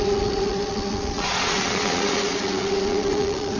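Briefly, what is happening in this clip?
CNC router's spindle motor running with a steady whine.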